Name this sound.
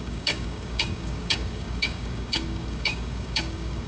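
clock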